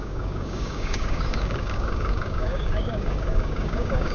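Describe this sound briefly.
Vehicle engine idling steadily.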